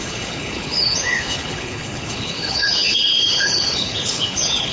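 Forest ambience: several birds giving short whistled calls and chirps over a steady background hiss, with a brief run of trilled notes about three seconds in.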